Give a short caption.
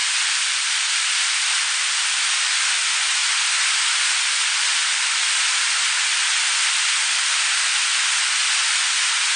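Waterfall rushing: a steady, even hiss of falling water, all in the high end with no low rumble.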